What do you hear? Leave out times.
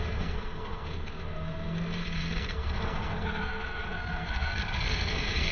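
Roadster's engine working hard through an autocross run, rising and falling in pitch as the driver accelerates and lifts between the cones, with road and wind noise on the car-mounted camera.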